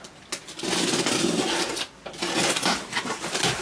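Packing tape on a cardboard box being split with a pen tip, a scratchy tearing that runs about a second. Then the cardboard flaps are pulled open, with rustling and two sharp knocks near the end.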